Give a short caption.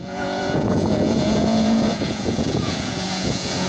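Race cars' engines revving hard and changing gear as they pass, rising in pitch and dropping at each shift. It comes in several short clips joined by abrupt cuts.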